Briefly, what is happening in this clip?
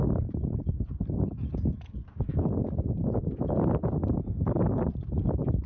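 Wind buffeting the microphone in loud, irregular gusts, mixed with scattered knocks and scuffs.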